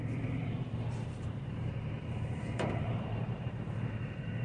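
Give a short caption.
Steady low rumble of a car heard from inside its cabin.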